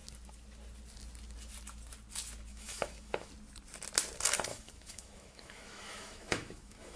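Plastic shrink-wrap on a vinyl LP sleeve being slit with a knife along its sealed seam and pulled back, crinkling, with several sharp crackles and snaps in the second half.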